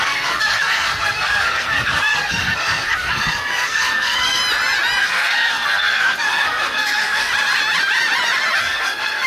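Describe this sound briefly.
A flock of laughing gulls calling all at once: a dense, continuous chorus of many overlapping calls.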